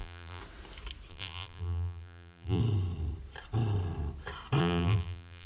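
A puppy growling low three times, each growl about half a second long, while it gnaws a rawhide bone.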